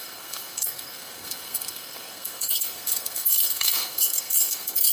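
Small hard, metallic-sounding objects clinking and rattling as they are handled: one sharp click a little under a second in, then a quick run of clinks and rattles from about two and a half seconds in until just before the end.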